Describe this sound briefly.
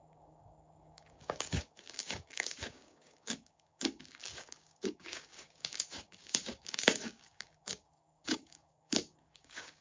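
Crunchy slime full of foam beads squeezed and poked by hand, making dense, irregular crackles and pops.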